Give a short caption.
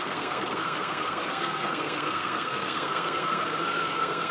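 3D-printed RC snow blower's electric motor and ABS-geared transmission running under load while its impeller throws water out of a tub.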